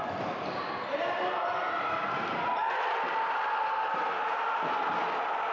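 Indoor futsal match in a sports hall: players and spectators shouting over one another, with thuds of the ball on the court.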